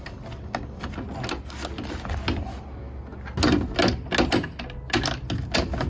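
Scattered clicks and taps of a Magma SUP/kayak rack's plastic rail clamp and its bolt being handled and fitted onto a stainless steel bow rail. The taps come thicker and louder from about three and a half seconds in.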